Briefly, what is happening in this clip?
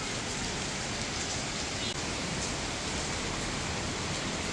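Heavy rain falling in a steady hiss.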